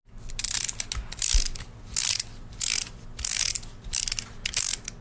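Fine paintbrush bristles scratching across textured canvas in short, regular strokes, about one every two-thirds of a second, over a faint steady hum.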